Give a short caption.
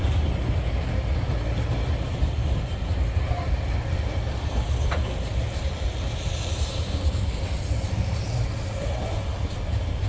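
A long freight train passing as it climbs a grade.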